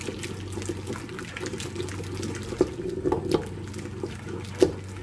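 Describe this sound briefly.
Wooden pestle pounding and mashing soft tomatoes in a wooden mortar.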